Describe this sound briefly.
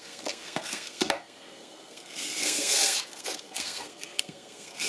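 Kitchen knife cutting a crisp apple on a wooden cutting board: repeated crunching slices and knocks of the blade on the board. After the cutting stops, five separate light clinks, each with a short ring.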